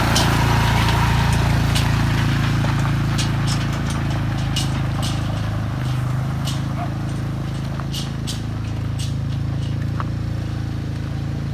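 Quad ATV engine running steadily as it tows a loaded trailer over gravel, slowly fading as it moves away, with scattered light clicks.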